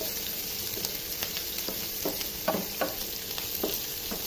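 Sliced onions sizzling in hot oil in a frying pan, stirred with a wooden spatula that scrapes and knocks against the pan about twice a second.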